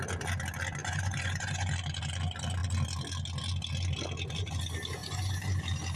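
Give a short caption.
Stock car's race engine idling loudly through its side-exit exhaust, a steady low drone.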